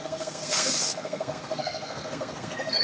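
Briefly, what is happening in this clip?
Gravity-feed paint spray gun spraying the red colour coat onto a motorcycle fuel tank.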